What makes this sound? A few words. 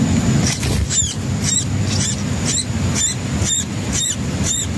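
nestling birds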